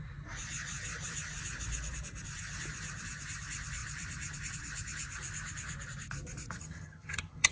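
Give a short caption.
Felt-tip marker colouring on paper.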